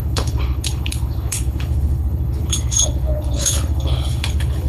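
Metal hand tools, a 12 mm wrench or socket, clicking and clinking against the scooter's front caliper and wheel fittings in a string of sharp, short knocks. A steady low hum runs underneath.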